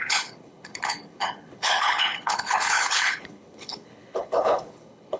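Spatula scraping down the sides of a food processor's clear work bowl full of guacamole: a run of irregular scrapes and knocks, the longest and loudest about one and a half seconds in.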